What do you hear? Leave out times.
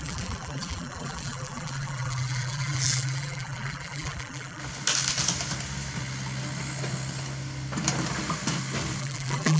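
CAT 307E mini excavator's diesel engine running steadily under digging load.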